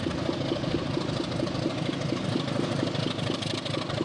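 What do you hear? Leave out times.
A run of separate short recordings of British trains sounding their horns as they pass, with the noise of trains running on the rails between the blasts.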